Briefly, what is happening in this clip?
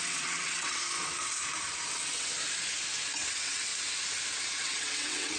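Bite-size chicken pieces with onion and garlic sizzling as they sauté in oil in a frying pan. A metal spoon stirring them scrapes and knocks against the pan a few times.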